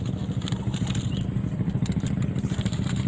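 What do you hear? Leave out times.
A small engine running steadily at a constant speed, a low even hum with a fast pulse.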